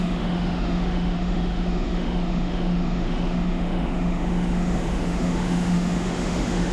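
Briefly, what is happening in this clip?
Steady drone of a large car ferry under way: a constant low hum from its engines and funnel, with the rush of wind and water around the deck.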